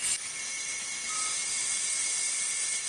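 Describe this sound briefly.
Paulimot mini lathe running as a carbide insert turns a small steel screw head.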